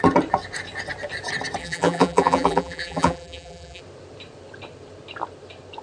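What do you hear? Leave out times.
Cutlery on a plate: a fork and metal spatula clinking, tapping and scraping against a dish in scattered sharp clicks.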